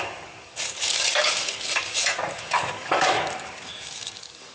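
Plastic sheeting and bubble-wrap packing crinkling and rustling as it is pulled off a motorcycle mudguard, with a few sharp clicks and knocks from the parts being handled, the loudest about three seconds in.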